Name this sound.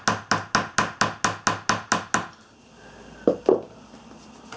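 tapping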